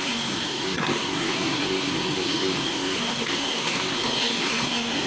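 A faint, steady mechanical hum, like a motor running, with two sharp knocks: a louder one about half a second in and a smaller one a few seconds later.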